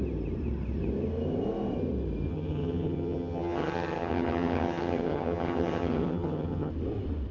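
Yamaha R1M's crossplane inline-four through an Austin Racing exhaust, revved several times, its pitch rising and falling with each blip. The longest and highest rev comes about three and a half seconds in.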